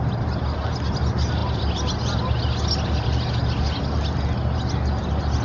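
Outdoor field ambience: a steady low rumble under many short, high chirps and twitters.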